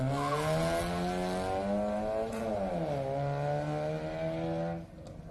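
Car engine revving hard at high rpm on a closed course: its pitch climbs for about three seconds, dips briefly, then is held high, with tyres squealing over it, before it drops away about four and a half seconds in.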